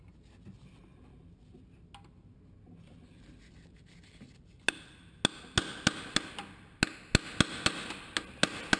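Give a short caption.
A hand tool striking parts in a car's engine bay: a few faint clicks.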